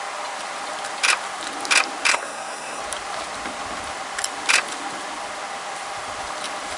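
Single-lens reflex camera shutter firing about five times at irregular intervals, each a sharp doubled click, over a faint steady hum.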